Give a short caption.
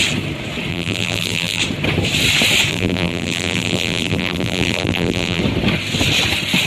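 Small motorised fishing boat's engine running steadily while trolling, with water rushing and splashing against the hull and wind on the microphone.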